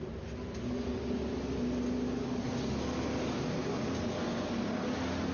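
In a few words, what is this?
motor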